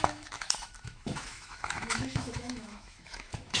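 Cardboard and foam packaging being handled: sharp crinkles and clicks as a card insert is pulled from a foam tray and opened, loudest right at the start, with a voice talking over it.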